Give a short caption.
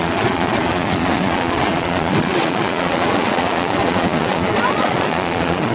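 Cauldron Snout, the River Tees cascading down a rocky channel, rushing steadily over boulders.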